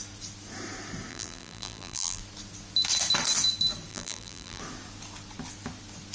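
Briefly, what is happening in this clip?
Small plastic clicks and taps from a memory card being pushed into the battery and card compartment of a Canon PowerShot G7 X Mark II compact camera.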